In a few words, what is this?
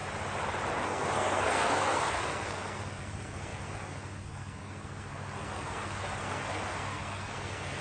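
waves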